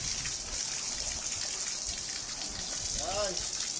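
Water running steadily from the taps of an outdoor multi-tap washing station and splashing into its basin as people wash their hands.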